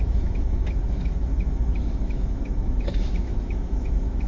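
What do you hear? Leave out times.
Low rumble of a car's engine and road noise heard inside the cabin.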